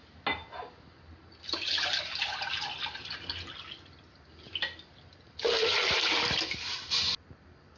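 Water poured from a glass measuring jug into a large metal pot of red lentils and water, in three splashing pours, the second the loudest. Two light knocks come about half a second in.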